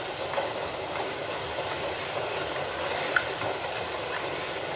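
Several Slot.it Ford GT40 slot cars running laps together on a plastic slot track, a steady whirring rush of small electric motors and tyres on the track, with one sharp click a little over three seconds in.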